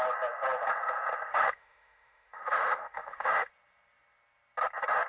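Police radio transmissions: three bursts of tinny, narrow-band, garbled dispatch voice, separated by short quiet gaps, with a sharp click as a transmission cuts off.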